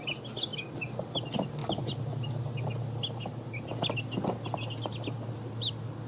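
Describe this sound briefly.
Two-week-old chicks of mixed breeds peeping softly as they settle to sleep.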